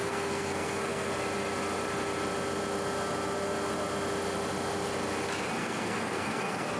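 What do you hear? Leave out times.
Electric train air compressor running on a display stand.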